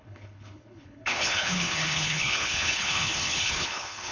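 Handheld electric circular saw cutting a plywood panel: it starts suddenly about a second in and runs loud and steady through the cut. Near the end the load drops off and the motor winds down with a falling whine.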